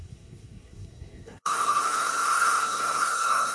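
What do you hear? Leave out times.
Bench grinder running steadily, its spinning wheel scraping rust off the steel blade of a cleaver pressed against it.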